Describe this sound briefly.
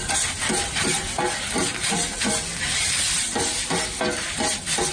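Rice noodles stir-frying on a flat iron griddle.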